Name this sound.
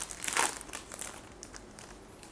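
packaging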